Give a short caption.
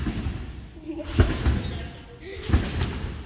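A gymnast's double front salto off a trampoline.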